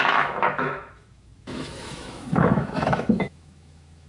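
Metal parts of an antique Alemite grease gun clattering on a wooden workbench as the spout and its steel washer are pried free of the body, the washer dropping with a brief metallic ring. A second run of clatter and knocks follows as the tools and spout are handled, cutting off suddenly about three and a half seconds in.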